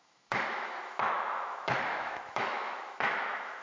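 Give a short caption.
Flamenco shoes striking a wooden floor in a bulerías marking step.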